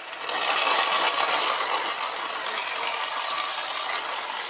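Grinding, rattling noise from a Ford BA XR8's BTR four-speed automatic transmission with the engine running, swelling about half a second in and easing off near the end. The noise is in the transmission, not the diff, and is suspected to come from a failed planetary gear set.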